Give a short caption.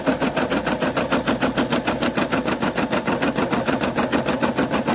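Brother SE600 embroidery machine stitching a leaf design through vinyl, its needle going up and down in a fast, even rhythm.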